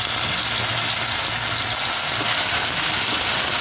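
Chopped onion and tomato sizzling as they fry in a spoonful of hot oil in a nonstick pan, with a wooden spatula stirring them. The sizzle flares louder about two and a half seconds in.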